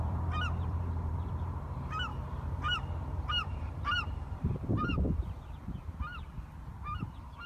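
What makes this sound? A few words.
goose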